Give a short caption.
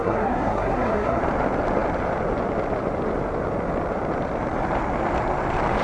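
Airflow rushing over an RC glider in flight, picked up by its onboard keychain camera's microphone as a steady rushing noise.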